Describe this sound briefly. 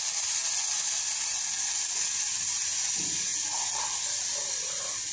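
Coriander, onion and spice filling sizzling with a steady hiss in a hot kadhai just uncovered.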